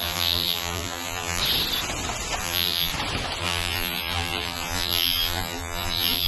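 Automatic surgical-mask production machinery running: a steady mechanical noise, with a brighter hiss that swells roughly once a second.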